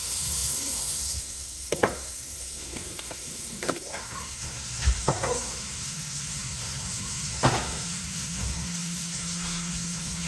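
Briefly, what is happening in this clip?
Kitchen sounds while hot chocolate is being heated.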